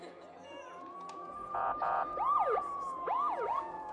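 Police siren: a wail rises and holds high, two short blasts come about two seconds in, then quick up-and-down yelp sweeps while the wail slowly falls.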